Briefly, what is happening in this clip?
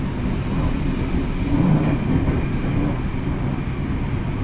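Tokyo Metro 7000 series subway train heard from inside the car while running: a steady rumble of wheels on rail.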